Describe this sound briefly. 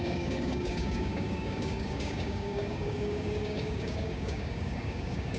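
Passenger coaches of an express train rolling slowly past, with wheels clicking over the rail joints.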